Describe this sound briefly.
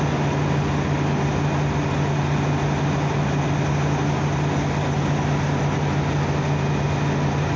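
Subway vacuum train running while standing at the platform: a steady low drone with a strong hum that does not change.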